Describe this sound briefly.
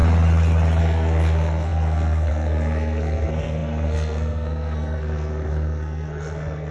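Single-engine high-wing Cessna flying overhead, its piston engine and propeller droning steadily, with a low hum and a tone that slowly rises and falls as it passes.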